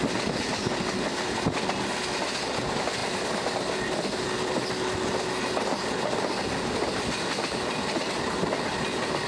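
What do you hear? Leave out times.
Express passenger train running at speed, heard from a coach window: a steady rush of wind and running noise, with the wheels clicking over the rail joints.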